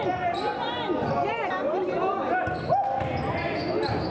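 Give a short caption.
Live basketball game sound in a gym: rubber-soled sneakers squeaking on the court in many short chirps, the ball bouncing, and voices calling out, all echoing in the large hall.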